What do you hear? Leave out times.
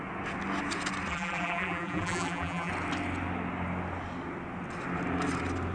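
Metal tongs scraping and clinking on foil-wrapped potatoes as they are pulled from the embers of a wood fire.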